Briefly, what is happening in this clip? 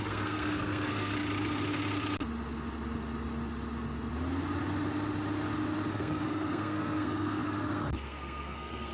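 Heavy diesel engines running steadily at a worksite with a constant hum.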